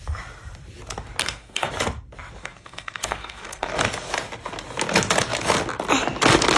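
Crinkly plastic packaging rustling and crackling as it is handled, sparse at first and getting louder and busier toward the end.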